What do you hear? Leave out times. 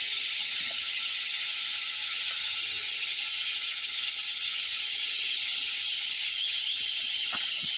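A steady high-pitched hiss that jumps abruptly in level and pitch a few times.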